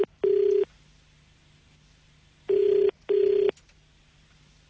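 Telephone ringback tone heard down the line from the calling end: a steady buzzing tone in the double-ring pattern, two short rings close together, then a pause of about two seconds before the next pair.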